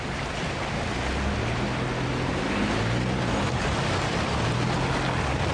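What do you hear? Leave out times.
4WD vehicle on the move.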